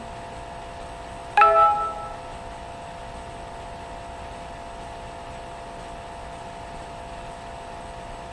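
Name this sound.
chime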